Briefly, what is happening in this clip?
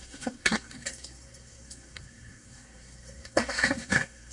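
Wood fire being tended: scattered light clicks and knocks of burning sticks being poked and shifted.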